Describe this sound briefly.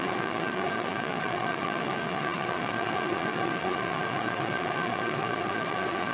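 Engine lathe running, its spindle and chuck turning a steel bar while the cutting tool takes a turning cut: a steady mechanical hum with many fixed tones.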